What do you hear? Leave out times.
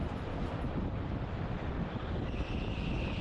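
Onboard sound of a go-kart at racing speed on an indoor track: a steady rumble from the kart and tyres on the floor, with wind on the camera microphone.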